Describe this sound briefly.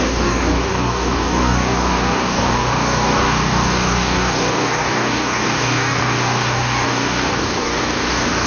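Small gasoline engines on a twin-rig pressure-washing trailer running steadily at a constant speed, driving their triplex pumps.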